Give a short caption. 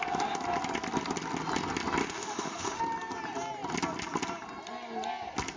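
Basketball game in a gym: voices calling out over the sounds of play.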